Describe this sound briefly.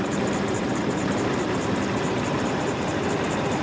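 Diesel engine of a Godwin CD500M Dri-Prime mining pump running steadily: an even drone with a steady high hiss over it.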